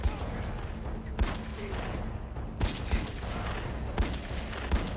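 Handgun shots fired in an uneven series, about seven in five seconds, over a steady low rumble.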